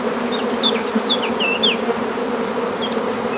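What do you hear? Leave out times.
Steady hum of a mass of honey bees flying around opened hives. The colony is stirred up by having its frames handled and shaken out.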